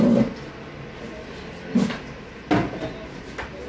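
A couple of short knocks and bumps of things being handled, the sharpest and loudest about three seconds in.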